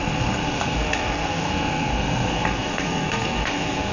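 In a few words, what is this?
room noise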